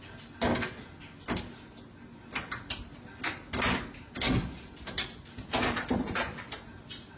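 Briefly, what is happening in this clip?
A cat clambering between an over-the-range microwave and an open wooden kitchen cabinet.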